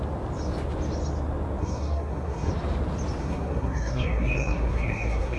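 Small birds singing: a short high chirp repeated about twice a second, joined about four seconds in by a warbling phrase, over a steady low rumble.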